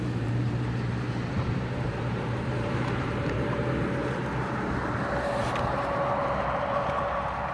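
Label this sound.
vehicle engine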